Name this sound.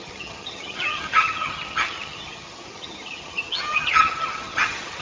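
bird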